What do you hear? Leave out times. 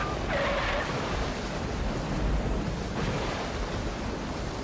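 Loud, steady vehicle rumble, like a tractor engine running as the tractor drives.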